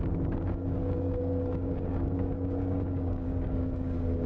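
Ford Raptor pickup driving, its engine running in a steady drone under road and wind noise with scattered small ticks.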